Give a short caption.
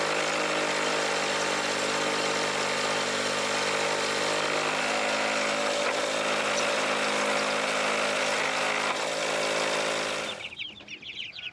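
A motor engine runs steadily at one unchanging speed.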